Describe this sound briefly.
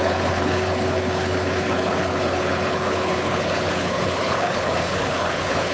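Large farm tractor's diesel engine running steadily under load as it pulls a seed drill, a constant low drone.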